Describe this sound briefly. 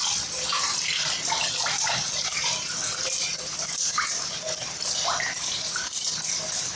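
Water leaking from a pipe in a flooded basement, trickling down and splashing into the water below as many small, irregular drips and splashes.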